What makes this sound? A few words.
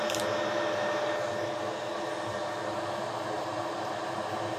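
exhaust fan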